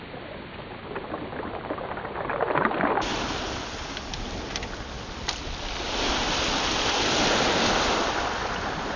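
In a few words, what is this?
waves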